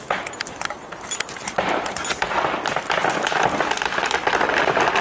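A felled tree going over: wood and branches snapping in a rapid crackle that starts sparse and grows denser and louder over the last four seconds.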